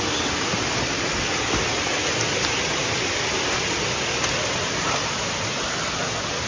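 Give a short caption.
Steady rushing of white water in river rapids.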